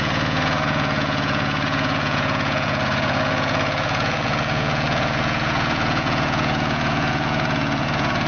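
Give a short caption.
Two-wheel power tiller's single-cylinder diesel engine running steadily under load as it hauls a loaded trailer through deep mud.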